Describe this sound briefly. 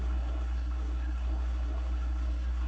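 Steady low electrical mains hum in the microphone's sound system, with only a few faint scattered sounds above it.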